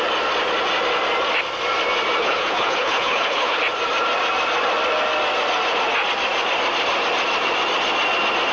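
V-22 Osprey tiltrotor prototype's Allison T406 turboshaft engines running with the proprotors turning in a ground run: a steady rush of noise with a high turbine whine that creeps slightly up in pitch.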